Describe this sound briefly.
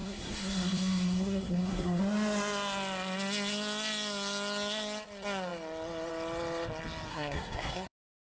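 Rally car engine held at high revs under full throttle as the car passes.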